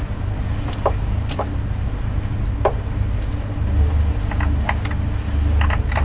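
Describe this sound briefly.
Scattered light clicks and rattles of AudioQuest Type 5 speaker cable and its connectors being handled and fitted at a speaker's terminals during a cable swap, over a steady low room rumble.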